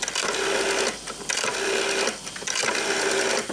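Rotary telephone dial being wound and released three times. Each release starts with a click and gives a short whirr of under a second as the dial spins back.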